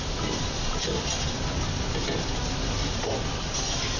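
Cedar boards knocking lightly against each other and the planter frame as they are set into the box bottom by hand: a few soft wooden clacks, the clearest about a second in and just after three seconds.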